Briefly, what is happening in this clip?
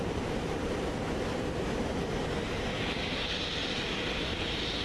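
Amtrak Keystone passenger train moving slowly through the rail yard, a steady rumble and hum.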